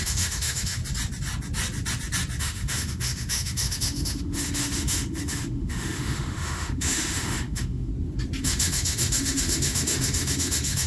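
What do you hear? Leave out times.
Sharpie permanent marker scrubbing rapidly back and forth on paper, filling in a solid black area. Faint.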